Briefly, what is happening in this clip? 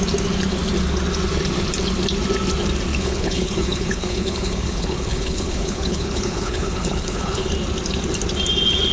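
Chicken curry simmering in a clay pot over a wood fire in a clay stove: a steady bubbling, watery noise with a low rumble.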